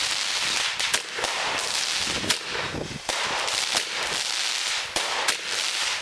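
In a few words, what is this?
fireworks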